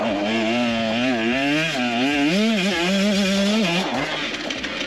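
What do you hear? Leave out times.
2024 KTM 125SX two-stroke single-cylinder dirt bike engine being ridden hard.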